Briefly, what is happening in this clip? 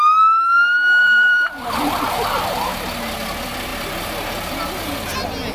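Fire truck siren sounding a short blast: a first softer rising wail.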